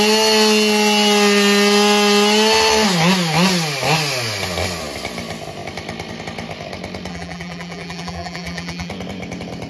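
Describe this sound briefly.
Two-stroke chainsaw run at full throttle in long steady stretches, as when cutting through wood.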